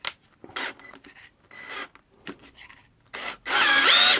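The keyless self-locking chuck of a cordless drill is twisted by hand to change the bit: short rubbing and clicking turns, then a louder rasping ratchet for about a second near the end as the chuck is tightened.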